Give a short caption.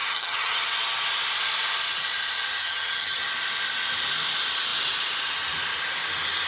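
Sound decoder of an HO-scale Union Pacific gas-turbine locomotive model playing a steady, jet-like turbine hiss through its small onboard speaker. It grows louder as the locomotive nears along the curve, where the model is set to add wheel-flange squeal.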